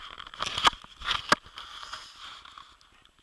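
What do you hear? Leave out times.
Footsteps crunching and rustling in deep fresh snow.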